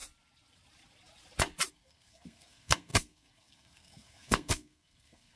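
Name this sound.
bamboo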